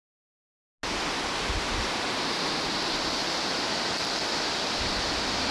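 Mountain stream rushing over a stony riverbed: a steady hiss of flowing water that starts about half a second in.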